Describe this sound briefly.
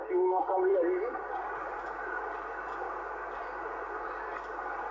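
Voices received over a Yaesu FT-450 transceiver's speaker on the 27 MHz CB band, thin and tinny. Steady static hiss fills three pauses between the transmissions.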